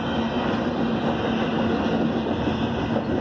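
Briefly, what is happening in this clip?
Double-stack intermodal freight train of container-laden well cars rolling past: a steady rumble and clatter of wheels on rails, with a steady low hum.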